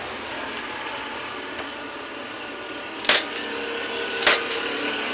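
Hand staple gun fired three times, driving staples through a motorcycle seat cover into the plastic seat base: three sharp clacks about a second apart, over steady background noise.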